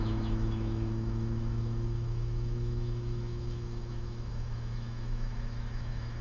Saint-Nicolas-de-Bliquetuit, France - Brotonne bridge
The Brotonne bridge, recorded inside the bridge. This is an extremely quiet bridge compared to the Tancarville and Normandie ones, the only two other bridges above the Seine river. No trucks here, it's so quiet !
July 2016